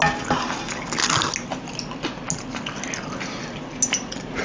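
Close-miked mukbang eating of pork soup: chewing with small wet mouth noises, slurps from a wooden spoon about a second in and again near the end, and a sharp click just after the start.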